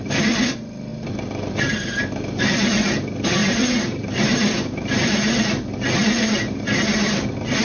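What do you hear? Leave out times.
A hole saw in a pillar drill cutting through steel box section under sprayed coolant.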